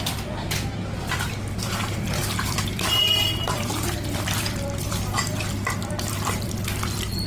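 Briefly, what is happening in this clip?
A hand squelching and kneading chicken pieces in a wet yogurt-and-spice marinade in a steel bowl: irregular wet squishes and small clicks of meat against the metal, over a steady low hum.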